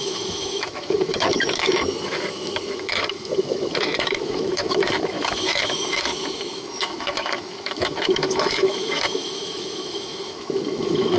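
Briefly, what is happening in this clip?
A scuba diver breathing through a regulator underwater, heard over a steady low hum.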